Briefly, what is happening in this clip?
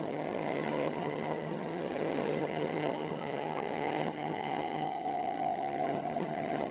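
c2c Class 357 Electrostar electric multiple unit passing close at speed.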